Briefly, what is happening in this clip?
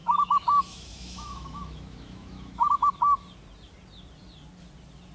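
Zebra dove (perkutut) singing.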